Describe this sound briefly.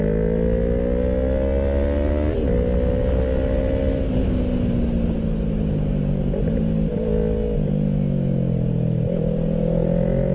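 Yamaha R3's 321 cc parallel-twin engine through an M4 Street Slayer exhaust with the baffle in, heard on the move. The engine note climbs under throttle and drops sharply at gear changes, several times over.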